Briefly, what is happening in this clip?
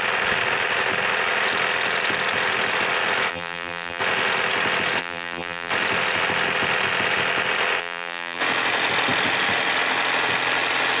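Cordless reciprocating saw cutting through iron window bars.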